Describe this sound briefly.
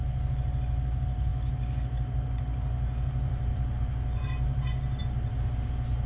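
Food scraped off a metal plate into a steel pot of risotto.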